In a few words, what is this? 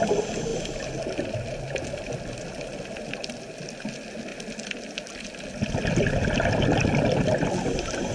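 scuba bubbles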